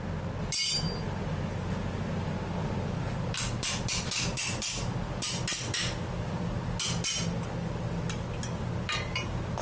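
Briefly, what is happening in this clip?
Locking pliers and C-clamps being released from a steel-plate babbitt mould fixture and dropped on a steel bench: irregular sharp metallic snaps, clinks and clanks in clusters, over a steady low shop hum.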